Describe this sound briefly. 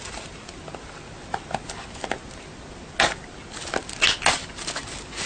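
Clear tape and wrapping being cut with a fixed-blade knife and peeled off a small cardboard knife box, with faint rustling. Several sharp clicks and snaps come through.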